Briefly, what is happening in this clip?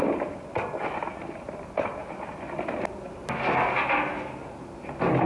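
Irregular sharp knocks and clatter of hard objects.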